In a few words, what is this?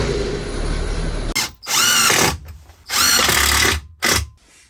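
cordless drill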